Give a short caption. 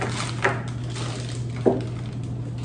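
Zip-top freezer bags of raw meat being loaded into a refrigerator's freezer compartment.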